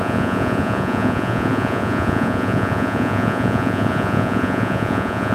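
Oxygen-gas bead torch burning steadily, a constant rushing noise with a low hum under it, while glass rod is melted in the flame.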